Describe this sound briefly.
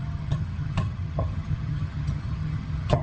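Cleaver chopping chicken on a cutting board.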